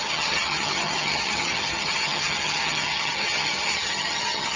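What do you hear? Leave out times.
Sawmill band saw running and ripping long meranti planks as they are pushed through the blade: a loud, steady whine over the even noise of the cut.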